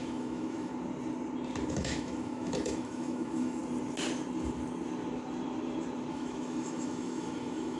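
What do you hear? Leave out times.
Plastic caps of KingArt mini markers clicking and markers clacking as colours are swapped.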